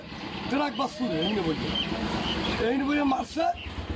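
A man's voice in short broken phrases over street traffic noise, with a motor vehicle passing in the middle and a few short high tones about half a second apart.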